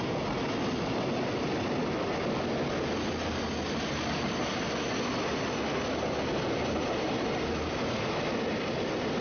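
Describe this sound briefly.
JR Freight container train, an EH500 electric locomotive hauling Koki container flatcars, rolling past with a steady clatter of wheels on rail.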